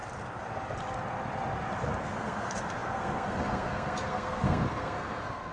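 Wind rumbling on the microphone, with a faint steady hum under it and a stronger gust about four and a half seconds in.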